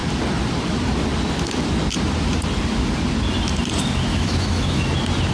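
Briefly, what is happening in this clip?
A few short, sharp clicks as a Mercedes key fob is worked at the car.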